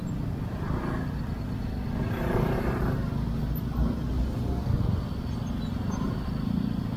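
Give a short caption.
Motorbike and car engines running in slow, congested street traffic, a steady low rumble.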